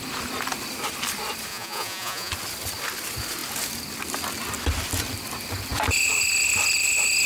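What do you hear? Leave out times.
Steady high-pitched chorus of crickets and other insects.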